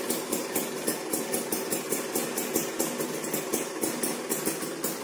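Suzuki Satria 120 two-stroke single idling through a Mams aftermarket expansion-chamber exhaust, with a regular pulsing beat of about three to four pulses a second.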